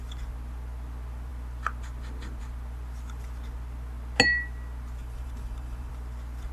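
Paintbrush working watercolour on a plastic palette, with a few faint soft ticks and scrapes, and one sharp clink that rings briefly about four seconds in. A steady low hum runs underneath.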